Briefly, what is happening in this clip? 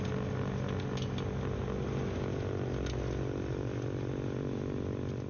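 Kubota LX2610 compact tractor's three-cylinder diesel running hard under load, driving a front-mounted snowblower that chews through and throws deep wet snow, with scattered sharp clicks over the engine.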